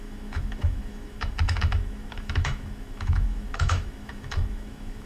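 A run of irregular clicks and taps from computer controls, several close together, over dull low knocks.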